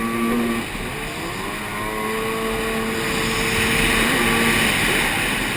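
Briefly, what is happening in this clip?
Jet ski engine running hard, its pitch climbing and holding high, falling off and climbing again again and again as the throttle is worked, over water rushing and spraying past the hull.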